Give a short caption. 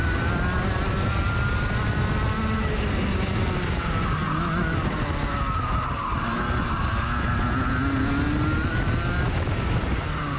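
Junior Rotax kart's 125cc two-stroke engine at racing speed, heard from on board: its pitch climbs steadily along each straight and drops away for each corner, over and over through the lap.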